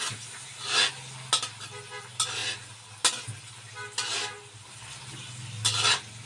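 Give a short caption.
A metal spatula scraping and stirring oyster sauce with garlic and onion in a hot wok, over a steady sizzle.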